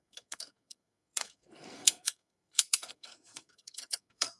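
Irregular clicks, taps and light rattles of an Epson PictureMate printer's plastic chassis being handled and turned over, with a short scrape about two seconds in.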